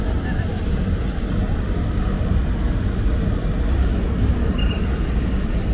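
Steady low rumble of city street noise, mostly road traffic.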